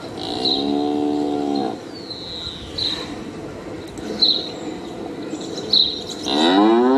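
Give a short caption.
Cattle mooing.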